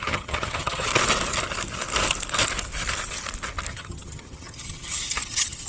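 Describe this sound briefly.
Plastic food packaging crinkling, with clicks and knocks, as items are taken out of a cooler box.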